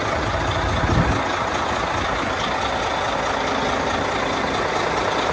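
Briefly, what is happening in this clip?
Heavy diesel truck engine idling steadily on a Mercedes-Benz Actros suction and jetting truck.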